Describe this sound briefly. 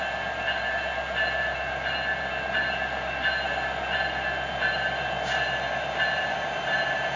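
Norfolk Southern diesel locomotive sounding its horn in two blasts.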